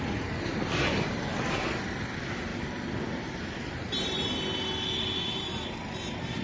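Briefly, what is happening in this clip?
Street traffic noise, a steady rumble of passing vehicles.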